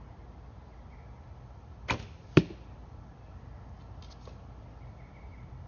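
Browning Explorer recurve bow shot once: the sharp thwack of the string on release, then about half a second later a louder smack as the arrow strikes the target.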